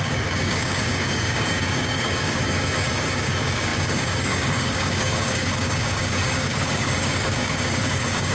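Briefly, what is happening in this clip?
Hardinge HLV-H toolroom lathe running, a steady machine hum and whine.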